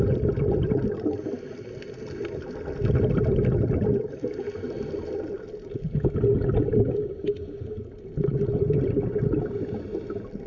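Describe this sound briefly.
Underwater sound of scuba diving.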